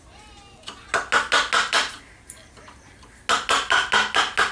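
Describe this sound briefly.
Hand file rasping on wood.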